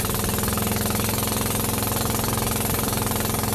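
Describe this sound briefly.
Motorboat engine running loudly at speed.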